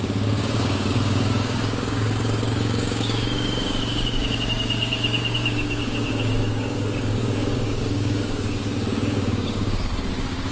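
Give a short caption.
Honda XR250 single-cylinder four-stroke dirt bike engine running as the bike is ridden around.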